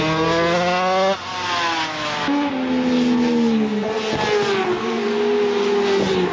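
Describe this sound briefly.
Racing motorcycle engines at high revs.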